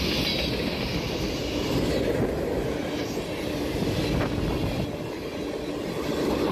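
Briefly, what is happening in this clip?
Freight train of tank cars rolling past: steady steel-wheel noise on the rails, with wheels clicking over rail joints.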